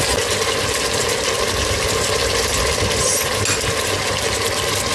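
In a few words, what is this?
frying food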